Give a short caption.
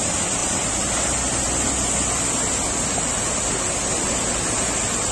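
Steady rushing noise of floodwater.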